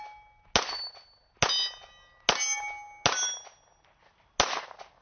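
Seven 9mm pistol shots fired at a steady, slow pace, about one a second with a longer pause before the sixth. Each shot is followed by the ringing clang of steel targets being hit.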